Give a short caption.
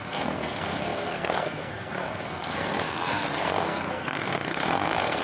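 Several racing ATVs, quads and a three-wheeler, revving and buzzing as they race on a dirt motocross track, their engine pitch rising and falling with the throttle.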